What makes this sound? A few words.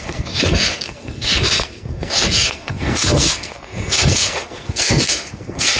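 breathing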